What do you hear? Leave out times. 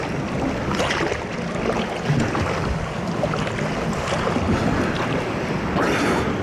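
Seawater sloshing and splashing around an action camera held at the surface by a swimmer in choppy water.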